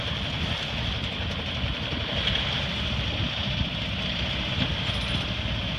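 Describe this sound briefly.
Sailboat's inboard engine running steadily, mixed with wind rushing over the microphone.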